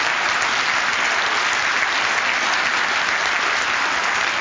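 Audience in an auditorium applauding, steady and sustained.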